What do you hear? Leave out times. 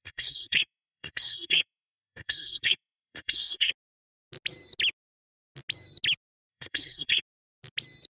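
Looped lure call (suara pikat) of a ciblek klawu / prenjak bird.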